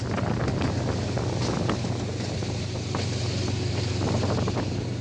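Diesel locomotive's engine running with a steady low hum. Wind buffets the microphone as the train moves, and there are faint scattered rattles.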